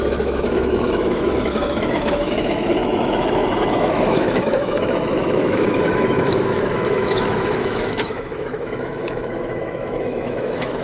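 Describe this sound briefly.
HG P802 8x8 RC truck's 550 brushed electric motor and geared drivetrain whirring as it crawls over tree roots, with tyres scraping on the wood.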